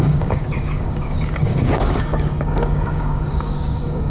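A few faint clicks and knocks from test probes being handled at a light fitting, the sharpest about two seconds in, over a steady low hum.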